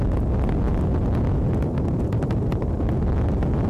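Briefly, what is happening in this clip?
Strong wind buffeting the outdoor nest camera's microphone: a loud, steady low rumble with gusts.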